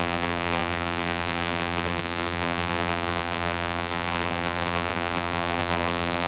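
Steady outdoor background noise, an even hiss and rumble with no distinct events.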